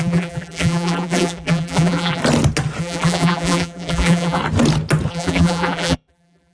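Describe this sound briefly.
Hands squishing, pressing and stretching slime, giving a dense, irregular stream of sticky clicks, pops and crackles.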